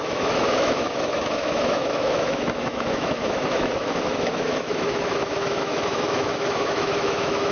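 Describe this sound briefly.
Go-kart engine running hard under the driver, its pitch slowly rising and falling as it speeds up and slows through the corners, over a loud rushing noise.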